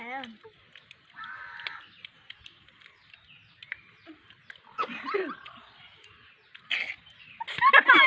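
Brief, scattered children's voices, short murmurs and exclamations, with quieter gaps between them.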